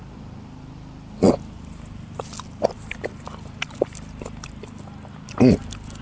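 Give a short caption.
A man eating a spoonful of baked beans close to a clip-on microphone.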